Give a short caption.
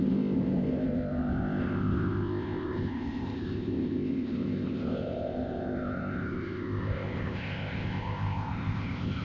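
Sport motorcycle engine at racing speed on track. Its note climbs and drops back several times as the rider shifts gear and slows for corners, over a steady rush of wind noise.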